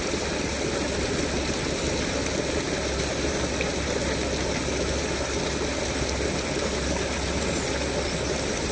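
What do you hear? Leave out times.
Steady rush of a shallow forest stream's flowing water, with a low rumble underneath.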